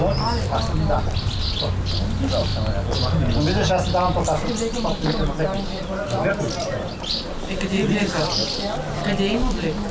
Buzludzha, Bulgaria, Entrance - In front of Buzludzha
In front of the ruin of the monument of Buzludzha there are swallows to be heard, water drops falling from the construction, voices of visitors and the policeman, who looks that noone enters the building. Two workers who paint a hiking trail pass by and draw their mark on the building.